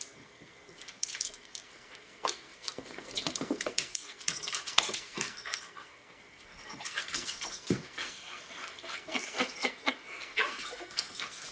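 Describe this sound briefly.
A corgi and a cairn terrier play-fighting on a vinyl floor: a busy, irregular stream of quick scrabbles and clicks from paws and nails, with short dog growls and whines mixed in.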